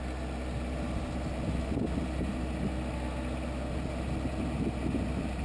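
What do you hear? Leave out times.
Compact tractor's engine running steadily while its front-end loader bucket digs into dirt.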